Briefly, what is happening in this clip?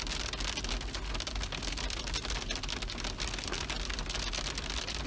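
Heavy rain beating on a moving car's windshield and roof, a dense steady patter over the low rumble of the car on the wet road.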